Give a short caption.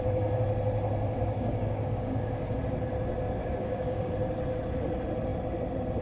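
Diesel shunting locomotive running steadily as it hauls a train of double-deck coaches through the yard: a constant hum over a low rumble.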